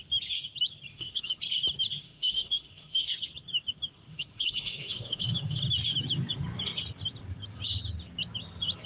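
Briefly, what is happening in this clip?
A brood of Silkie chicks peeping without pause, many high, quick chirps overlapping.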